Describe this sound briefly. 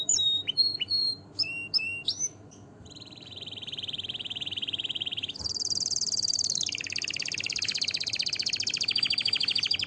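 Domestic canary singing: long, fast, high trills alternate with runs of sharp, separate chirps.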